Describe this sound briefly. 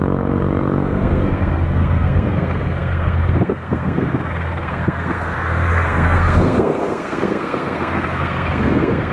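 NH90 helicopter running on the ground, its main rotor and twin turboshaft engines giving a steady low drone with a whine that shifts in pitch, under gusty wind noise on the microphone.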